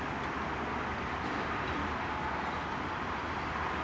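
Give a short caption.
Steady rumble of traffic and distant heavy machinery.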